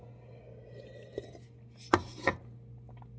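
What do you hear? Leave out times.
A man eating instant cup noodles with chopsticks: chewing and slurping, with a few sharp clicks of the chopsticks against the paper cups.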